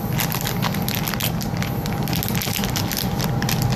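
Crinkling and crackling of a small clear plastic bag handled and pulled open by hand: a rapid run of small crackles, busiest in the second half.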